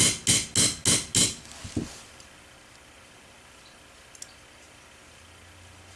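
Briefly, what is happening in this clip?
A small hammer taps a steel pin into the steel lower tang assembly of a Winchester Model 94AE, driving it through the trigger stop safety.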